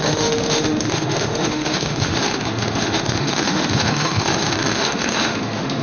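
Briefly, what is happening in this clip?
Clear polythene packaging crinkling and crackling as it is handled around a gold-plated CZ jewellery set.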